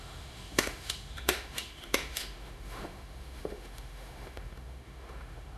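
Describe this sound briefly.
Small scissors snipping.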